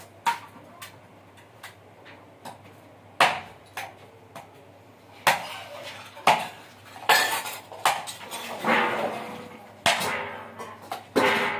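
Irregular sharp knocks and clatters of hard objects being handled on a concrete floor, with scraping in between. Sparse at first, then louder and busier in the second half.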